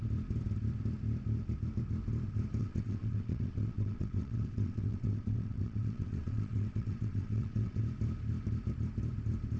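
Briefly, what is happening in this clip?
An engine idling steadily: a low, even rumble that does not change.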